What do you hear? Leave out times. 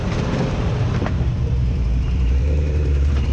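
Off-road vehicle engines running: one idles steadily close by while another rises and falls in pitch as it is revved, with a few sharp knocks.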